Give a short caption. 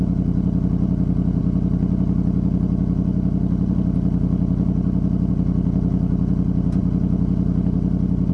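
Honda VFR800 Interceptor's VTEC V4 engine running through a Two Brothers Racing exhaust, holding one steady pitch with no revving or gear changes.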